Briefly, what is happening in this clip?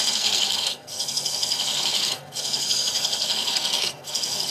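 Wood lathe turning.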